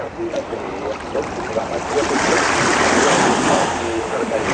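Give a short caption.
Small waves lapping on the shore of a calm sea, the wash swelling and easing a couple of times.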